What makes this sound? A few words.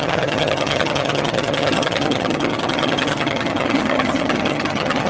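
diesel locomotive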